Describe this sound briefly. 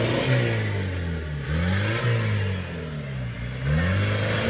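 Off-road 4x4's engine revving up and down again and again, its pitch rising and falling in quick repeated swings as the throttle is worked.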